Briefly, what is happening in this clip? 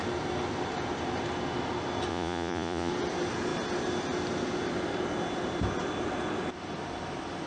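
Cinemeccanica Victoria 35mm film projector running, with the steady whir and hum of its mechanism and fans.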